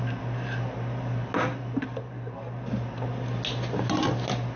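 A sharp click about one and a half seconds in, then a cluster of plastic clicks and crackles near the end as a plastic water bottle's cap is twisted open, over a steady low hum.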